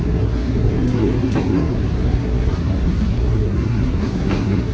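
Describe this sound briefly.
Sightseeing trolley train carriage running along the track: a steady low rumble with many short wheel clicks over the rail joints, the clicks thinning out after about half the time.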